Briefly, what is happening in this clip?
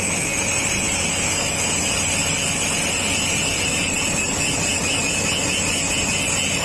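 Electric angle grinder running steadily with a high motor whine, its abrasive disc grinding down the flash-butt weld collar on a steel rail.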